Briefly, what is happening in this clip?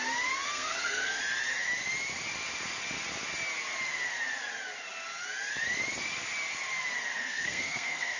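Lightning LS-218 electric superbike's motor whining as it is revved in place.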